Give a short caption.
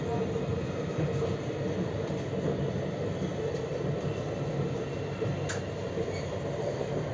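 Tram in motion, heard from inside the passenger car: a steady rumble of wheels on the rails and running gear.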